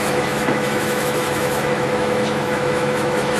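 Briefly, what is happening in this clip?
Brush strokes on watercolour paper.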